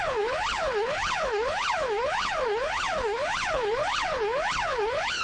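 Police car siren on a fast up-and-down yelp, about two cycles a second. Near the end it changes to a single long falling tone as the siren winds down.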